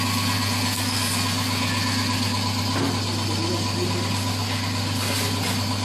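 Electric hair clippers running with a steady low buzz, and a couple of light knocks.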